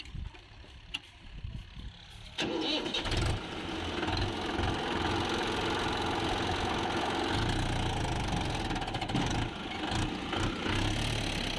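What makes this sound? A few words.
tractor engine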